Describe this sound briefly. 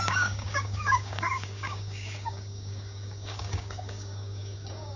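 A litter of 3.5-week-old Border Collie puppies whimpering and squeaking in short, wavering high-pitched cries that come in three spells. A steady low hum runs underneath, with scattered light taps and scratches.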